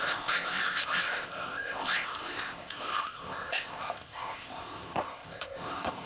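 Chicken eggs tapped and cracked against the rim of a clay pot, heard as a few sharp clicks in the second half, over bird calls in the background.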